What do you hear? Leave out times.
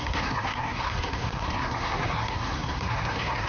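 Dishwasher running, heard from inside the tub: a steady rush of water spraying and splashing.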